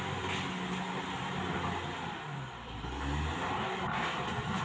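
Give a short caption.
Caterpillar D6R XL crawler bulldozer's diesel engine running steadily under load.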